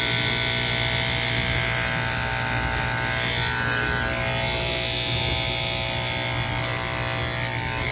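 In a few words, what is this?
hair clipper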